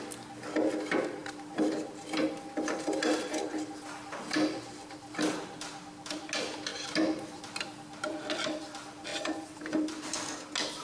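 Irregular metal clicks and taps as the Ferguson FE35's top link rocker and draft control spring assembly are worked by hand and with a flat steel bar, checking for free play; the sharpest click comes right at the start. A faint steady hum runs underneath.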